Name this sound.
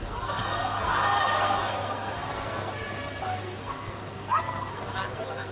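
voices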